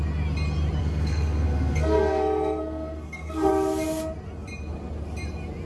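Norfolk Southern EMD GP38-2 diesel locomotive passing close by, its 16-cylinder two-stroke engine rumbling, then sounding its chorded air horn in two blasts, the second shorter and louder. A bell dings steadily in the background.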